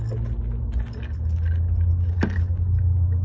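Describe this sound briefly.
A homemade treat toy, a pipe closed with two end caps and drilled with holes, rolling on the floor with a low rumble, the dry treats inside rattling and clicking against the walls, with a few sharper knocks.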